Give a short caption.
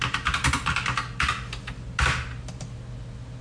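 Computer keyboard typing in quick bursts of keystrokes while a search is entered, with two heavier single key presses in between.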